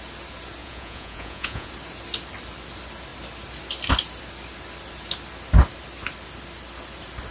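Close-miked mukbang eating sounds: sparse wet mouth clicks and chewing of grilled Filipino street food, with a single dull thump about five and a half seconds in.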